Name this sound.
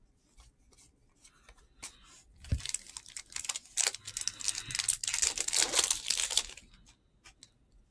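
pack wrapper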